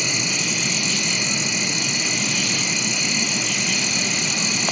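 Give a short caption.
Night chorus of crickets and other insects: steady high trilling in several overlapping pitches.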